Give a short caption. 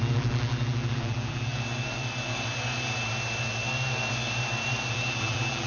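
Tarot T960 hexacopter's six electric motors and propellers humming steadily in flight.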